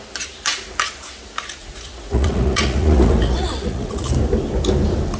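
Thunder rumbling, coming in suddenly a couple of seconds in and rolling on steadily. Small clicks of spoons and eating sound throughout.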